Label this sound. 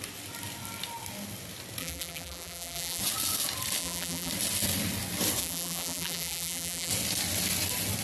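charcoal grill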